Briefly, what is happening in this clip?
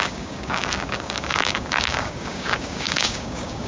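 A small stone scraping and knocking on a rock as a kitten paws at it.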